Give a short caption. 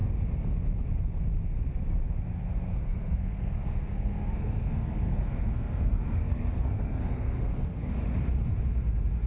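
Wind buffeting a helmet microphone on a moving Suzuki Hayabusa Gen 2, its inline-four engine with Yoshimura R-77 exhaust running beneath.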